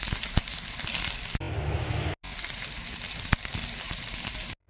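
Flux sizzling on a hot soldering iron as copper wire is soldered to a battery terminal: a steady hiss with small ticks, broken off briefly twice.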